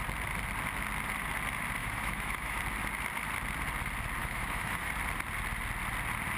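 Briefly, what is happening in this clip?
Onboard sound of a Briggs & Stratton Animal four-stroke racing kart engine running at speed, its pitch shifting only slightly, under a steady rush of wind and road noise on the camera.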